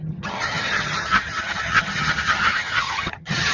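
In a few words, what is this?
circular saw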